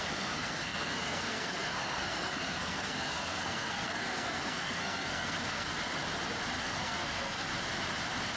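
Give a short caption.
Artificial stepped rock waterfall: water spilling steadily down several stone tiers in an even rush.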